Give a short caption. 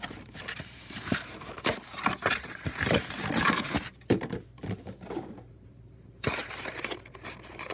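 Cardboard box and plastic packaging of a 1:24 scale diecast car being handled and pulled at: scattered rustling, crinkling and sharp clicks, coming in several bursts.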